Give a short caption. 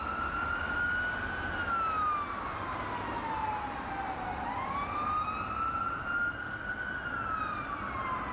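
Fire engine siren, a MAN TG rescue pump's, first in a fast yelp.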